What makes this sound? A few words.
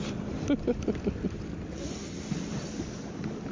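wind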